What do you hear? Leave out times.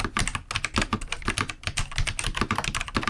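Continuous fast typing on a Matias Dvorak Pro keyboard fitted with Matias Quiet Click tactile switches, Alps-style, whose slider dampeners have been removed.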